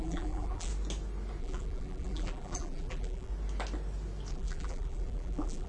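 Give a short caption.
A steady low hum with scattered faint clicks and ticks.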